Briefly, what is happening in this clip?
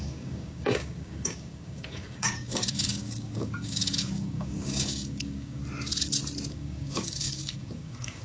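Knife cutting a raw onion held in the hand: a string of short crisp cuts, with slices now and then landing in a steel bowl.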